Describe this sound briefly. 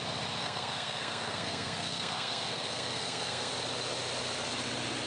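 A GM-licensed diesel-electric locomotive's engine running under load.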